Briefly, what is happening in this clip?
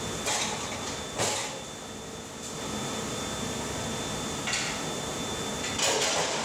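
Hand dishwashing in a stainless steel sink: dishes and utensils clattering and knocking again and again, over a steady machine hum.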